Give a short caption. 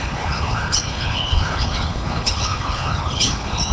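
Wild birds chirping and calling over a steady low rumble.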